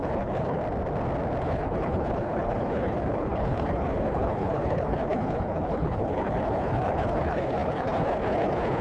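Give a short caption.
Motorcycle riding along a road: loud, steady rush of wind and engine noise that keeps the same pace throughout.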